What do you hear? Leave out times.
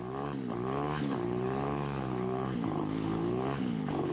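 Drift kart's 125 cc YCF pit-bike engine running and revved up and down again and again, its pitch rising and falling.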